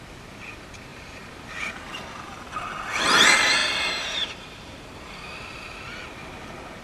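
Traxxas E-Revo RC monster truck with a Mamba brushless motor driving past at speed: a high electric motor whine and tyre noise on rough asphalt swell as it nears, peak about three seconds in, and the whine drops in pitch as it passes and fades within about a second.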